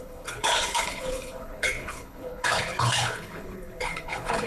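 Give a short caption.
Metal spatula scraping and knocking against the side and bottom of a metal cooking pot while stirring crab curry, in several separate strokes.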